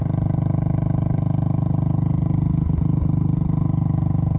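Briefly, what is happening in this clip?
Royal Enfield Classic single-cylinder motorcycle engine running steadily at cruising speed, with wind rushing over the microphone.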